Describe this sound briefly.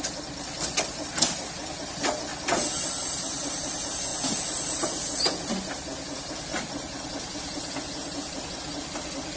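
Small 2 ft gauge Kerr Stuart steam locomotive of 1917, standing or moving slowly at the platform with a steady steam hiss and the occasional metallic clank.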